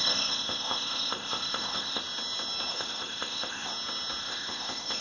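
Stepper motors driving a Bresser telescope's mount, heard faintly as a steady high-pitched whine.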